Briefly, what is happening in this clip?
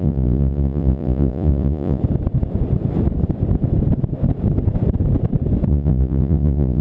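Outboard-powered boat running steadily at speed, with the motor, the hull on the water and wind buffeting the microphone blending into one loud, even rumble.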